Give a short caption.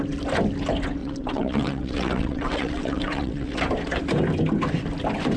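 Small waves lapping and slapping against an aluminum boat hull, over the steady hum of an electric trolling motor running at low speed.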